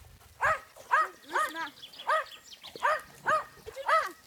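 A dog giving a run of short, high yips, each rising then falling in pitch, about two a second.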